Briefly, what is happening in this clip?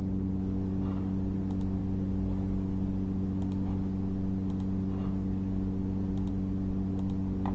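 Steady low electrical hum with scattered faint computer mouse clicks as buttons and tabs are clicked in a program.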